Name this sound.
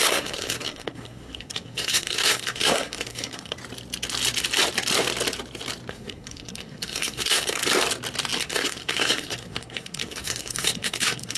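card pack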